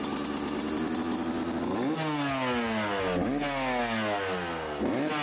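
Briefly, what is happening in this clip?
2022 Yamaha YZ125's 125cc two-stroke single-cylinder engine running just after its first kick-start: a steady fast idle slowly rising in pitch.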